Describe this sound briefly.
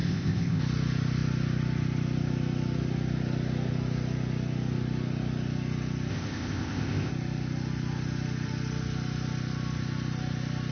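A motor running steadily at a constant speed, a low even hum with no change in pitch.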